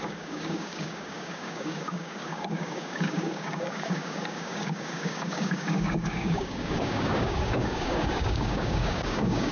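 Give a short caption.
Loud rushing whitewater of a river rapid, heard from a canoe running through it.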